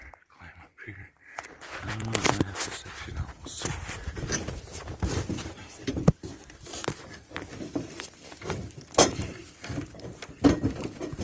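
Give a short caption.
Aluminium boat hull knocking and scraping against a fallen log, with irregular thumps and handling noise, and a man's voice muttering without clear words.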